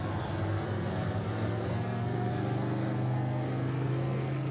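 An engine running steadily at high revs, holding one pitch, with a broad background hiss.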